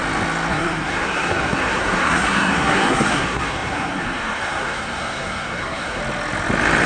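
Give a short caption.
John Deere 310D backhoe loader's diesel engine running while the loader and hoe hydraulics are worked, its pitch stepping up and down with the load.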